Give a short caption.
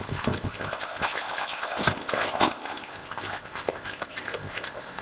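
Shallow lake water trickling and lapping among shoreline rocks.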